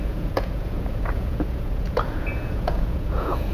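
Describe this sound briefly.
Low room hiss with about ten faint, scattered clicks and taps, and a few brief faint high tones.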